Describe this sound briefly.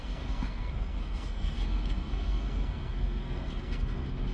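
A steady low vehicle rumble heard inside a car's cabin.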